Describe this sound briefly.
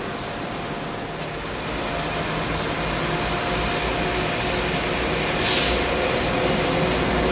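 Chiltern Railways Class 168 Turbostar diesel multiple unit moving along the platform close by.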